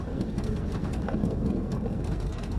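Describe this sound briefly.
Truck driving on a rough dirt road, heard from inside the cab: a steady low engine and tyre rumble with constant rattles and knocks from the bumpy, gravelly track.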